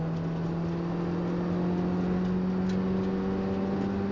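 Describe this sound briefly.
1994 Mazda Miata's 1.8-litre four-cylinder engine pulling under steady throttle, heard from inside the cabin, its revs rising slowly and evenly.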